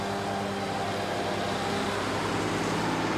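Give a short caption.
1984 Case 2094 tractor's six-cylinder diesel engine running steadily under load as it pulls a disc mower cutting hay, with a rushing hiss from the mower over the engine note.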